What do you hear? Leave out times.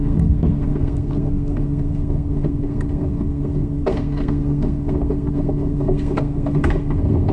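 Hand ratchet with a Torx 50 socket clicking as a seat-belt anchor bolt is loosened and backed out, with a few sharper metal knocks, over a steady low hum.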